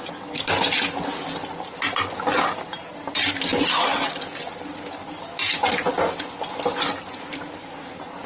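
A ladle scraping and knocking against the side of a metal pot while stirring thick, wet chicken masala gravy. The clatter comes in about five irregular bursts.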